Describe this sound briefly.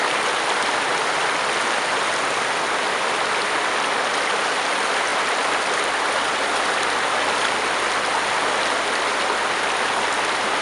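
Shallow river flowing over rocks: a steady, even rush of running water.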